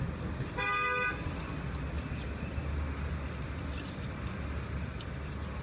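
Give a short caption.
Street traffic with a steady low rumble.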